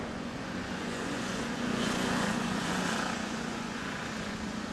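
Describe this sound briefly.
Honda CBR400R's parallel-twin engine running through an aftermarket Arrow exhaust silencer, idling with a few brief revs that swell in level and pitch.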